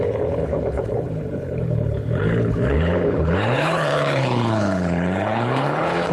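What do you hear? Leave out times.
Fiat 500 Abarth's small turbocharged four-cylinder through a tuned aftermarket exhaust, accelerating hard with the engine pitch climbing and dropping at each gear change.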